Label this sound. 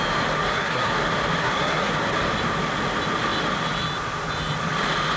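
wind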